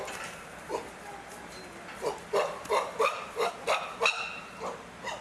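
Chimpanzee calling: a run of short, loud calls, about three a second, bunched in the middle.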